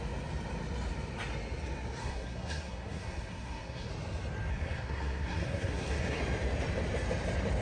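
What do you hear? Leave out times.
Nathan K5HL five-chime air horn on a CN freight locomotive sounding two blasts.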